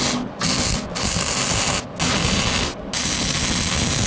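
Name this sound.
welder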